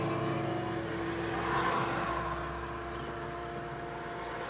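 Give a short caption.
A motor engine drones at a steady pitch and slowly fades.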